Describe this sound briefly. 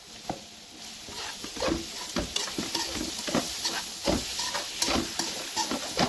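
A metal spoon scraping and stirring fried bitter gourd, onions and tomatoes around an aluminium wok.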